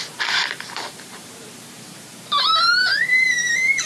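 A child's voice letting out a long, high-pitched whining wail that starts about two and a half seconds in and rises steadily in pitch. Faint rustling comes before it, in the first second.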